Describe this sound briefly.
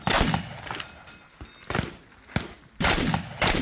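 Competition shotgun fired again and again in fast bursts of two to four shots with short pauses between, each shot sharp and loud with a brief echo trailing off.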